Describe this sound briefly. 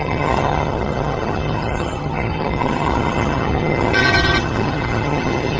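Road traffic and a convoy passing on a dual carriageway, with a low engine rumble, led up by a Claas Lexion combine harvester.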